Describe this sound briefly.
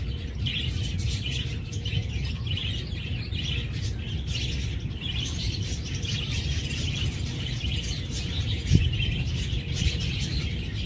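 Birds chirping continuously, many short chirps overlapping, over a steady low rumble.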